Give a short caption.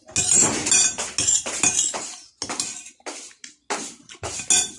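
Metal cutlery clinking and scraping against a ceramic bowl.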